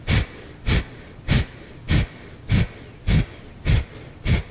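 Kapalabhati breathing: a woman's quick, forceful exhales through the nose, driven by the belly pumping in. About eight short puffs, evenly spaced, a little under two a second.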